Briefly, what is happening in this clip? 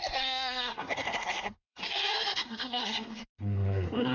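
Cattle mooing.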